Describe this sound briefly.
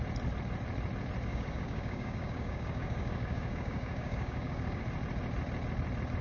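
Large diesel engine running steadily at a low, even idle.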